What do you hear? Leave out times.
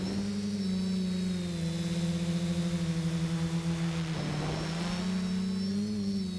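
Electric motors and propellers of an SK450 quadcopter, heard from the camera mounted on it.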